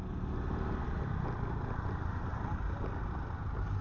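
Steady riding noise on a moving TVS Jupiter scooter: its 110 cc single-cylinder engine running under a low rumble of wind and road noise on the microphone.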